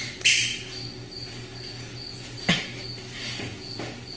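Miniature schnauzer puppies playing with plush toys: two short, loud, high squeaks about half a second and half a second in, and a sharp click about two and a half seconds in. Through the rest, a steady high chirp repeats evenly about two to three times a second.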